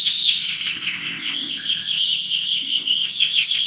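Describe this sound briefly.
Young Timbrado Español canaries singing together from their training cages.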